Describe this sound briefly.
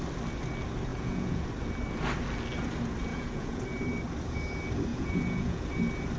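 A truck's engine running steadily while its reversing alarm sounds a repeated high beep.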